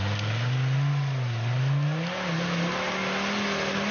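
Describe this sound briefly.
Engines of modified off-road 4x4s running hard, the note rising and falling in repeated revs, with sudden switches from one vehicle's engine to another's.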